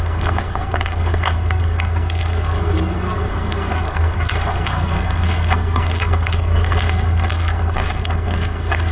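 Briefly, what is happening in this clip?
Close-miked eating sounds: chewing and wet mouth smacks while eating dal and rice by hand.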